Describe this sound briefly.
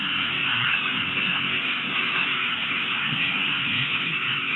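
Steady outdoor background noise: an even hiss with a faint low rumble, with no calls or distinct sounds.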